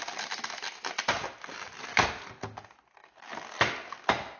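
Clear plastic insert of a Funko Pop box crinkling and crackling as the vinyl figure is worked free of it, with several sharp louder snaps of the plastic; kind of loud.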